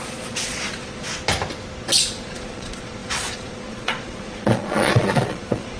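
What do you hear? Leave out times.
Cordless impact driver driving screws up through corner braces into the underside of a wooden butcher block countertop.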